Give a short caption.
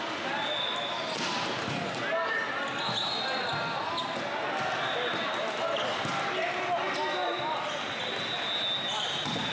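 Busy indoor volleyball hall: many voices of players and spectators calling and shouting, with sharp smacks of volleyballs being hit and bouncing, and short high squeaks of sneakers on the court floor, all echoing in a large room.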